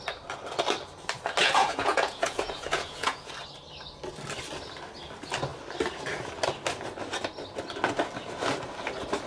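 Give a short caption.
Paper and thin cardboard rustling, crinkling and tapping as a small cardboard product box and its paper leaflet are handled and opened, in irregular bursts of sharp clicks.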